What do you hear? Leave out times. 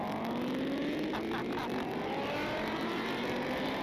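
Several motorcycle engines accelerating hard together, each climbing in pitch and dropping back at every gear change, the notes overlapping.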